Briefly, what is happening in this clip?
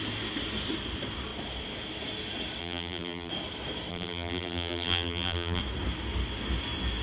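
Freight train of tank cars, covered flatcars and autorack cars rolling past at close range: a steady rumble and rattle of the cars.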